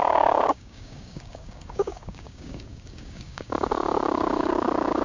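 Young platypuses in their nesting burrow making a buzzing, purr-like churring call: once, ending about 0.5 seconds in, and again for about two seconds near the end. A few faint scratches and clicks come in the quiet stretch between.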